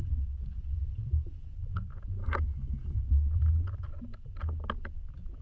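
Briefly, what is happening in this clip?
Low, churning underwater rumble picked up by a submerged camera, with scattered clicks and ticks.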